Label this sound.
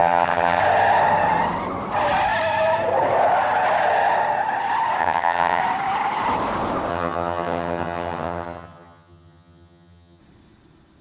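car tyres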